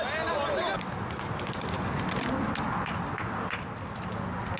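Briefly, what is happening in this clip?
Soccer players shouting on an outdoor field.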